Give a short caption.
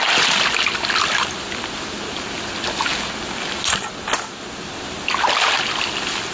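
Shallow lake water splashing and sloshing in irregular bursts as a person in hip waders wades about and hauls a waterlogged log out of the water.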